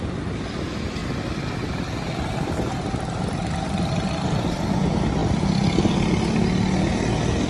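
City street traffic: the engine of a large coach bus and motorcycles running close by as a steady low rumble, growing louder about halfway through as the bus turns toward the microphone.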